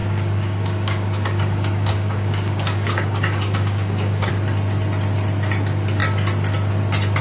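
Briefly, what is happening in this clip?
A metal spoon stirring beaten eggs and sugar in a ceramic bowl, clinking and scraping against its sides in many quick taps, stirring until the sugar dissolves.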